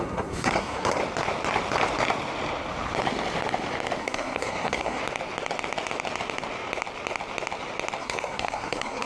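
Gunshots fired into the air by several shooters: sharp cracks, several a second, beginning under half a second in, pausing briefly, then coming thicker and faster toward the end.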